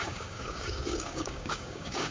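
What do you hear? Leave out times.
A person slurping and sucking residue from the rim of a metal cooking pot, with scattered wet smacks and lip clicks.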